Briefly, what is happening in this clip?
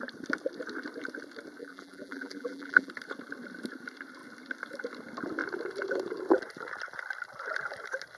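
Underwater sound heard through a submerged camera over a coral reef: a steady wash of water peppered with many small scattered clicks.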